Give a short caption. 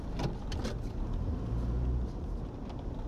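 Car driving at speed, heard from inside: a steady low road and engine rumble with wind noise, and a few scattered sharp clicks.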